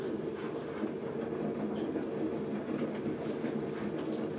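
A carving tool scraping excess clay from the base of a freshly thrown cylinder on a spinning potter's wheel: a steady, rough, rattling scrape.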